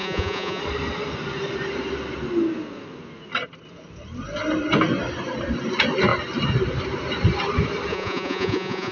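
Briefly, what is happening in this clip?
JCB 3DX Super backhoe loader's 74 hp diesel engine running steadily as the machine works the front loader bucket through soil.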